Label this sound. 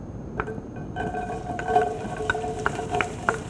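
frying onion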